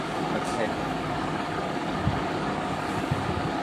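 Steady background hiss with no distinct events: even room or line noise during a pause in talking.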